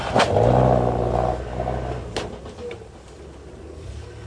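Land Rover Discovery's Tdi turbodiesel engine working hard off-road, with a loud clunk about half a second in as the vehicle jolts through ruts, and a lighter knock a couple of seconds later. The engine note fades after about two seconds.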